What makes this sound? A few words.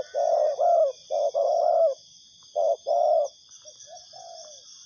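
dove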